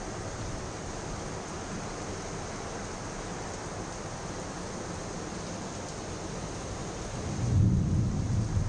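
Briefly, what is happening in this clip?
Heavy monsoon rain pouring steadily.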